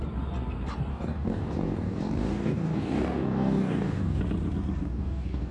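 A motor vehicle passing close by, its sound swelling from about one and a half seconds in, peaking near four seconds and fading, over a steady low rumble of wind on the microphone of a moving bicycle.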